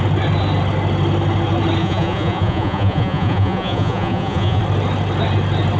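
Steady running noise of a train heard from inside a passenger coach at speed on an elevated track: a continuous low rumble and hum with an even rushing noise over it.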